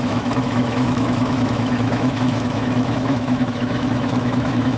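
Motorboat engine running steadily with a low, even hum, heard from aboard the boat.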